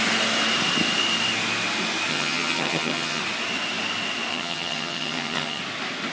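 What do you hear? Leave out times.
Alstom-built R160A-2 New York City subway train pulling out of the station and running off into the tunnel: the rumble of wheels on rail fades steadily, under a thin high whine.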